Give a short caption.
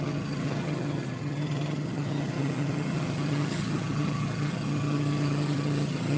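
Quad bike (ATV) engine running steadily under way.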